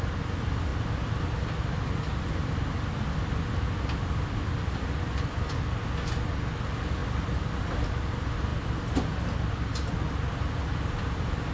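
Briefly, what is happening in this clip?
Steady low rumbling background noise, with a few faint, scattered clicks and taps of hand-work on parts inside a truck door.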